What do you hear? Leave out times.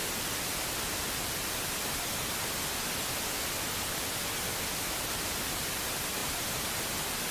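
TV static: a continuous, even hiss, brightest in the high range.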